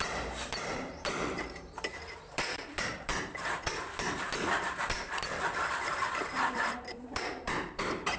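Hammer repeatedly striking a cold chisel held against a plastered masonry wall, chipping out a hole for plumbing. Sharp metallic blows come in an uneven rhythm of about two a second, with bits of plaster scraping and falling between them.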